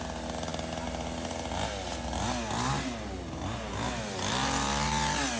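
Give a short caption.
Two-stroke chainsaw cutting up the branches of a felled tree: it runs at a steady note.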